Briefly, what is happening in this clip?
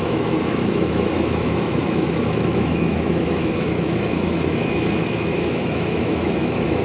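Helicopter running on the ground with its main rotor turning: a steady low drone with a high whine above it.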